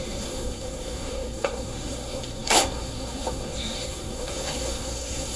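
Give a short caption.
Shrimp and sausage in tomato sauce sizzling in a frying pan as a spatula stirs them.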